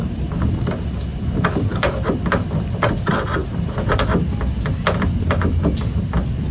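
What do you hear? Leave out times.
Irregular small clicks and taps of hands working a Ford Ranger's chrome exterior door handle and key-lock trim, fitting it back onto the door, over a low rumble and a steady high tone.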